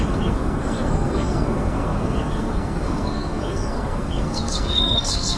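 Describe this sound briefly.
Wild birds chirping in scattered clusters of short, sharp calls and quick sweeping notes, over a steady low rushing background.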